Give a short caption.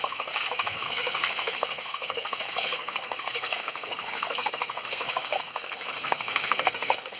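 Water pouring and splashing off a small turning waterwheel, a steady rushing hiss.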